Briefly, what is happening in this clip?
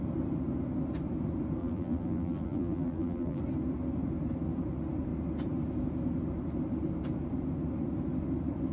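Steady low rumble inside an airliner's cabin in flight: jet engine and airflow noise, unchanging throughout, with a few faint clicks.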